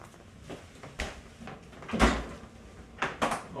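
A few light clicks and knocks, then one heavier thud about two seconds in, as kitchenware is handled at a wooden counter.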